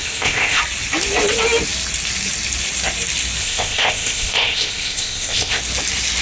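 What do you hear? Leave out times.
Bacon, sausages and pancake batter sizzling on a large round griddle, a steady high hiss, with several sharp clicks and scrapes of a metal spatula turning the sausages.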